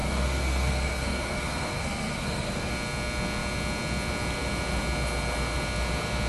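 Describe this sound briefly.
Steady low hum with thin, faint high-pitched whining tones over it: the constant background drone of a large indoor sports hall.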